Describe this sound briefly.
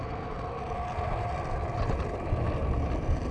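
Stunt scooter's small hard wheels rolling fast down an asphalt street.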